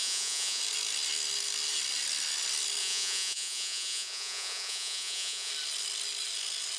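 Electric angle grinder running steadily against steel, grinding down the rivet heads on a sickle bar mower knife: a constant motor whine under a dense grinding hiss. The rivets are being ground flush because they still stood proud after being hammered down.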